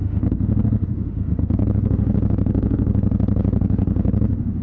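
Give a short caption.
Triumph Scrambler's parallel-twin engine running under way.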